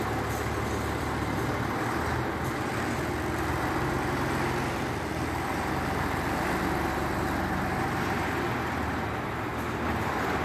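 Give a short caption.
Diesel engine of the Tatra 162 prototype dump truck running steadily, with a low, even hum.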